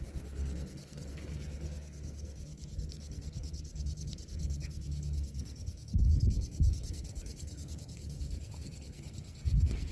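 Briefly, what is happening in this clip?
Wind rumbling on a phone's microphone.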